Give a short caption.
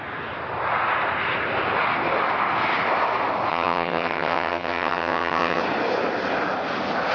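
Boeing 757 freighter's twin jet engines rolling along the runway.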